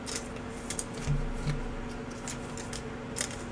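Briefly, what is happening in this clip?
Trading cards handled and shuffled: many faint, sharp clicks and snips of card stock, with a few soft thumps, over a steady low electrical hum.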